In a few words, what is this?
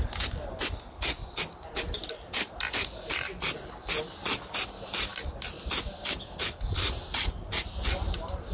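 spray can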